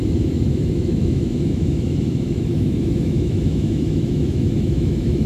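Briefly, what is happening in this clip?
Jet airliner cabin noise in flight, heard from a window seat: a steady, deep, even rumble with little high end.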